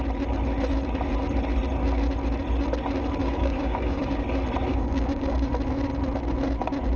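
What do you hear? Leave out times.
Steady rolling noise and hum of a faired cycle riding along a cycle lane, with a strong low rumble.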